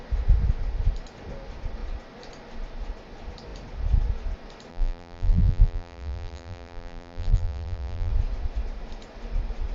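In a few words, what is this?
computer mouse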